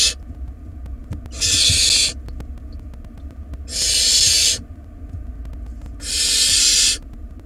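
Barn owl nestlings giving their rasping hiss calls, the 'snoring' of owlets begging for food: four hisses of just under a second each, repeating about every two and a half seconds, the first right at the start.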